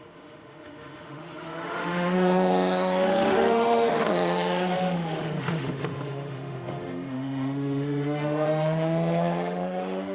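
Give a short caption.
2020 Cupra Leon Competición TCR race cars, with 2.0-litre TSI turbocharged four-cylinder engines, passing at speed on track. The engine note climbs and falls, with sudden jumps in pitch at the sequential gearbox's shifts.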